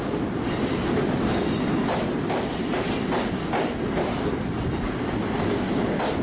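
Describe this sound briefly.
Long Island Rail Road electric multiple-unit train rolling past on track 2 with a loud, steady rumble of wheels on rail.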